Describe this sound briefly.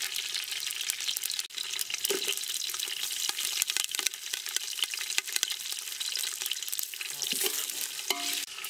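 Whole spices and green chillies sizzling as they fry in hot oil in a large metal pot over a wood fire.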